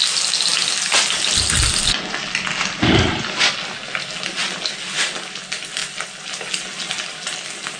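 Oil sizzling and crackling in a frying pan on a portable gas camping stove as eggs fry. There are a couple of dull knocks about one and a half and three seconds in, after which the dense hiss thins into scattered crackles and pops.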